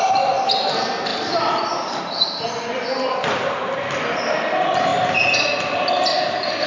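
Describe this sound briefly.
A basketball bouncing on a hardwood gym floor during a game, with players' voices calling out, all echoing in a large gym.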